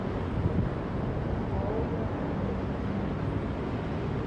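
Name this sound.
engine hum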